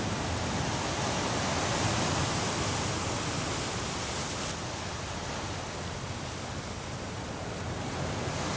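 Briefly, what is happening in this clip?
Sea surf with wind.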